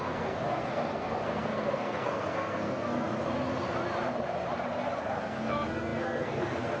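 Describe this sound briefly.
A field of V8 dirt-track saloon cars racing on a speedway oval. Several engines are heard at once, their revs rising and falling again and again as the cars power out of the turns.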